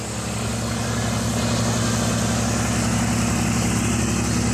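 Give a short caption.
Cub Cadet wide-cut walk-behind lawn mower's engine running steadily while mowing grass, a loud, even hum with a strong hiss.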